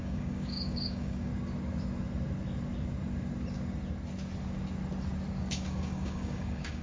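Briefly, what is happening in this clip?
Outdoor ambience: a steady high-pitched insect drone over a steady low hum.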